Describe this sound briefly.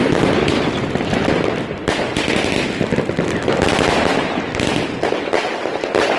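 Svea Fireworks Ragnarök, an 86-shot consumer fireworks cake of 18–45 mm shells, firing in rapid succession: a dense, unbroken barrage of launch shots and bursts that swells louder and eases several times.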